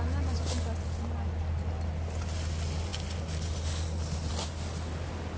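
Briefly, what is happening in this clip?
Plastic bags rustling in stretches as they are handled, with a few sharp clicks, over a steady low rumble and quiet, low talk.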